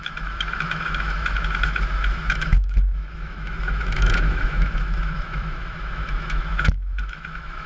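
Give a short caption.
Onboard sound of an unpowered speeddown soapbox racer rolling fast downhill on asphalt: heavy road rumble with frequent knocks and rattles over bumps, and a steady high whine.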